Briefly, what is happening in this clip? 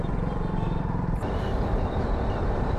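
KTM Duke 200 single-cylinder motorcycle engine running under way, with steady road and wind noise.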